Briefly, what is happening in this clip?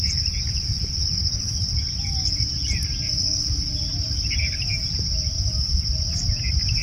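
Steady high-pitched insect chorus, continuous and unchanging, over a low rumble, with faint scattered bird chirps and calls now and then.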